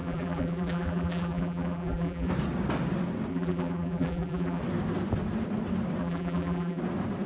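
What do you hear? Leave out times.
San Francisco cable car running along its track: a steady loud rumble with scattered sharp clicks and clacks.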